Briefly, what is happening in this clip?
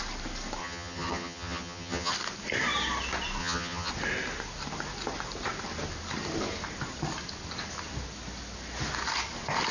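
Cocker spaniel biting and crunching into a raw cabbage head, an irregular run of crisp bites and chews.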